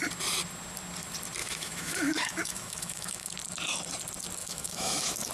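Albino hedgehog chewing a worm: irregular crunchy bites and wet clicking smacks, coming in clusters.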